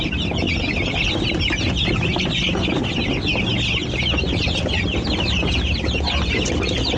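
A flock of month-old kampung chicks peeping constantly as they feed: many short, high, downward-slurred calls overlapping in a continuous chorus.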